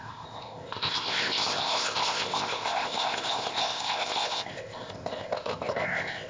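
Wire balloon whisk beating cake batter in a stainless steel bowl: rapid, continuous whisking that starts about a second in and stops just before five seconds, followed by a few lighter, scattered taps of the whisk against the bowl.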